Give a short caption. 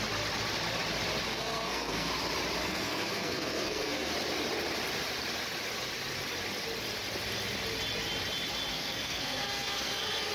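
Heavy rain falling steadily, with cars and a bus driving through the wet road and tyres hissing on the water.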